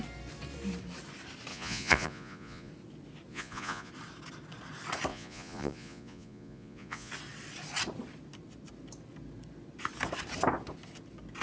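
Sheets of designer paper being handled and leafed through: scattered short rustles and soft taps, with one sharper tap about one and a half seconds in.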